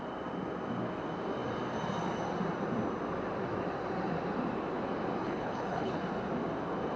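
A red Bernmobil city tram approaching and rolling past close by on its rails, a steady rumble growing gradually louder, with a faint high whine over it.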